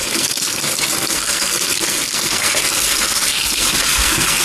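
Tap water running in a steady stream and splashing over a bunch of leafy greens held under it to rinse them.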